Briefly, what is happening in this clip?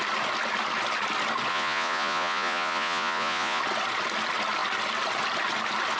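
Water falling over small cascades in forest streams, a steady rush without strokes or rhythm.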